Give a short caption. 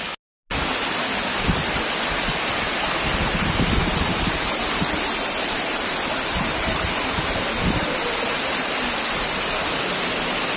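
Steady rush of a waterfall's stream running over rock ledges.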